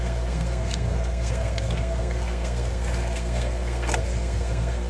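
A steady low background hum, with a few faint ticks and rustles from a crochet hook working acrylic yarn.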